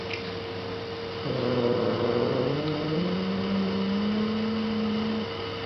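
A female cat growling at another cat: one low, drawn-out growl starting about one and a half seconds in, rising slightly in pitch and held for about four seconds. A steady electrical hum sounds under it.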